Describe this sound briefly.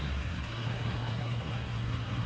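Pickup truck driving.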